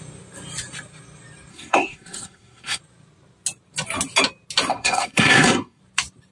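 Kitchen knife cutting on a wooden chopping block: a sharp knock about one and a half seconds in, then a quick run of short knocks and clicks, loudest near the end.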